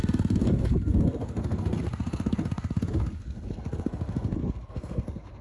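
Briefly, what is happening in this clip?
Royal Enfield Classic single-cylinder motorcycle engine running as the bike rides around on loose gravel.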